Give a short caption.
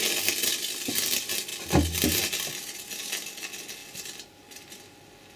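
Bug zapper grid driven at about 4,000 volts by microwave oven transformers, arcing through a sprig of Leylandii foliage.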